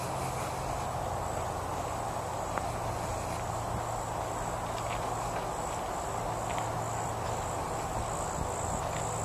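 Insects trilling at a high pitch in a steady pulsing rhythm that becomes more distinct in the second half, over a steady hiss of outdoor background noise with a few faint ticks.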